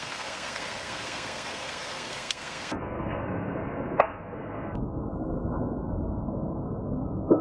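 A spinning rod (ABU Hornet Stinger Plus 664L) snapping with a sharp crack as it whips back during a cast, heard three times, the later two duller and lower. Under it runs a steady rushing noise.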